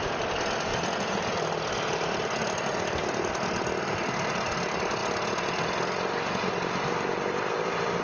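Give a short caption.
A 1986 Evinrude 4 hp Yachtwin two-stroke twin outboard runs with its lower unit in a tub of water.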